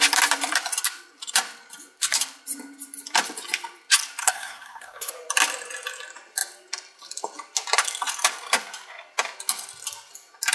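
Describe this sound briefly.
Plastic clicks, snaps and taps as a ThinkPad T470's bottom cover is pressed back onto the chassis and fitted along its edges.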